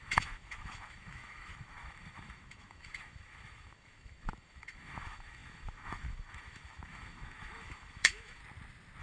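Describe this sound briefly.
Ski boot buckles being clamped shut and ski gear being handled: a long string of sharp clicks and knocks over rustling, with muffled voices now and then.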